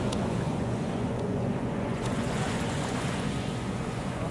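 Distant jet airliner passing high overhead: a steady low rumble that fades slightly as it moves away.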